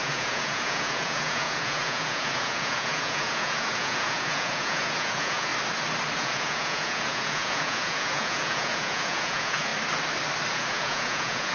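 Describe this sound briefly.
Water from an ornamental tiered rock fountain falling in sheets from tier to tier and splashing into the pool at its base: a steady, even rush of water.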